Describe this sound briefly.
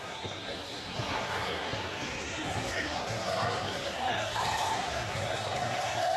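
Gymnasium ambience: basketballs bouncing on a hardwood court and indistinct voices of children and adults, echoing in a large hall.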